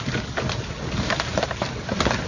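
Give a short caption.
Golf cart rolling over a path strewn with storm debris.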